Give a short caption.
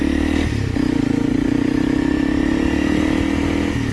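Honda CRF300 Rally's single-cylinder engine pulling away from a stop and accelerating.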